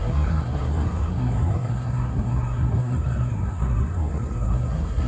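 Steady low outdoor rumble, with a few faint, short bird chirps now and then.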